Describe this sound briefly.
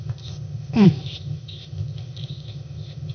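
Eating sounds: scattered light clicks and scrapes of cutlery against a plate, with some chewing, over a steady low hum.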